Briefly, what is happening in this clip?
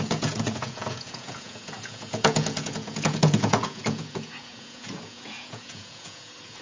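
Rainbow lorikeet bathing under a thin stream from a sink tap, splashing as it flutters its wet wings in quick spells.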